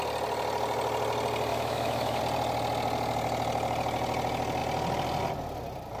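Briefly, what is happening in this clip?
Eicher 485 tractor's three-cylinder diesel engine working under load as it pulls a loaded trolley over rough ground.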